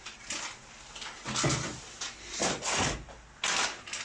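Handling noise from parts boxes and packaging on a wooden workbench: three or four short knocks and rustles, about a second apart, as boxes are put down and picked up.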